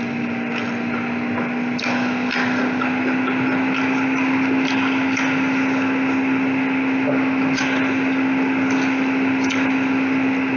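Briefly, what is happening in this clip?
Close-up chewing of a chicken burger.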